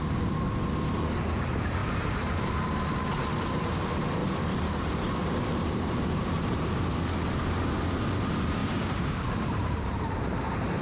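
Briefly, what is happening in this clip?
Racing kart's engine heard onboard at speed, its pitch rising and falling steadily through the corners of a lap.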